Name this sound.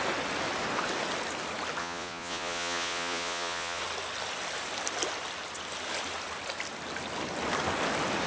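ocean waves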